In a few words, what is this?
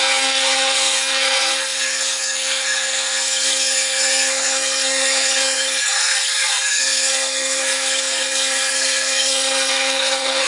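woodworking machine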